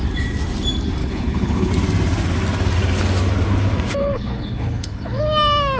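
Domestic cat meowing: a short call about three and a half seconds in, then a longer meow that rises, holds and falls in pitch about a second later. A steady background noise fills the first half and drops away about three and a half seconds in.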